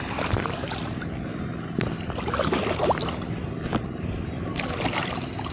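Wading through shallow pond water thick with lily pads: soft, irregular sloshing and splashing, with a sharp click about two seconds in.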